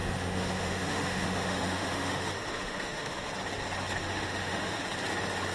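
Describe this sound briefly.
Kubota DC-70 Plus rice combine harvester running under load while cutting and threshing rice. Its diesel engine gives a steady low hum under a dense mechanical noise from the header and threshing works.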